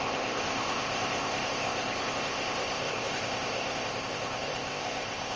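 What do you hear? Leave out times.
Small benchtop metal lathe running under power while the tool turns down a steel bar held between chuck and live center.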